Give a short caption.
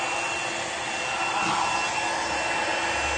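Small handheld blow dryer running steadily, a motor whine over rushing air, blowing wet acrylic paint across a canvas.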